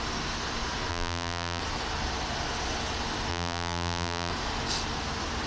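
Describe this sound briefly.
Steady hiss of small hail and rain falling, over a low rumble from idling emergency vehicles and traffic.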